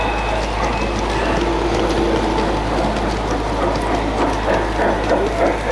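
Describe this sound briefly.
LGB G-scale model trains running past on brass track.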